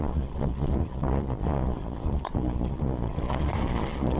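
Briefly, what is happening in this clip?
Trek Slash 8 full-suspension mountain bike rolling down a rocky singletrack, its tyres, chain and frame rattling and knocking irregularly over stones, with wind buffeting the camera microphone.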